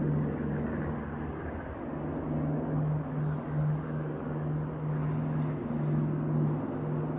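Boeing B-29 Superfortress's four Wright R-3350 radial engines and propellers droning as the bomber approaches low overhead: a loud, steady low drone with a regular pulsing beat.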